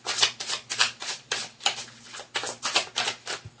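A tarot deck being shuffled by hand: a quick run of crisp card clicks, about five a second, that thins out shortly before the end. This is the shuffle to draw a clarifying card for the reading.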